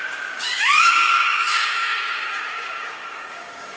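Beluga whale calling in air: a long, steady, pitched call ends about half a second in, and a second call slides up in pitch, then holds and fades out about two seconds later.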